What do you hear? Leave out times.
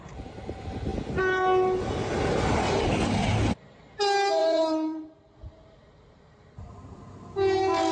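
Electric trains sounding two-tone horns in a string of separate clips.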